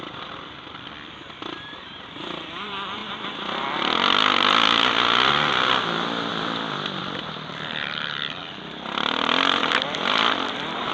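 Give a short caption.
Motocross bike engine heard from a helmet-mounted camera, revving hard in surges as the rider opens the throttle and easing off between them, with wind noise on the microphone.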